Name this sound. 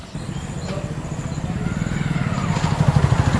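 bird, engine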